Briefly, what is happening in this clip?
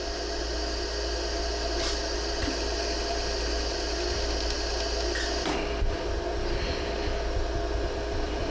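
Jewelry laser welder running with a steady hum, and about seven sharp clicks at irregular intervals as single laser pulses fire to fuse fine gold filler wire into pinholes in a hollow gold earring.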